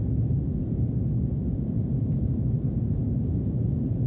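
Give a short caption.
Airliner cabin noise during a fast run along the runway: a steady low rumble of the jet engines and the wheels on the pavement, heard from inside the cabin.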